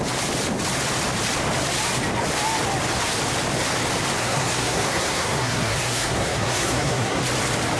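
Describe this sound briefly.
Steady wind buffeting the microphone over sea water rushing and splashing past a boat under way.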